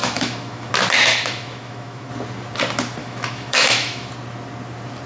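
Vinyl wrap film crackling and scraping in three short bursts as it is pulled taut over the hood's curve and worked with a felt-edged squeegee card.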